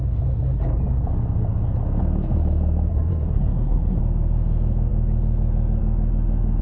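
Fishing boat's engine running with a loud, steady low drone; its note changes about two and a half seconds in and then holds steady.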